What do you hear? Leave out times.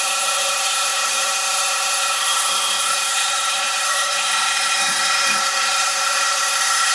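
Homemade CNC router cutting foam board: the rotary-tool spindle whines at a steady high pitch while the stepper motors whine in sweeping tones that rise and fall as the axes trace circular cuts.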